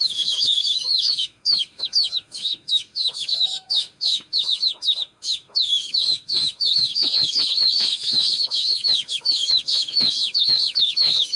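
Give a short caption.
A flock of baby chicks peeping continuously in a dense chorus of rapid, high-pitched chirps, with scattered sharp clicks mixed in.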